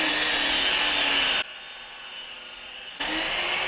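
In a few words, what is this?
miter saw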